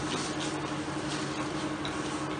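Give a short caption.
A steady low hum at two pitches, with a few faint short crunches and clicks from a man chewing crispy fried mushroom chips.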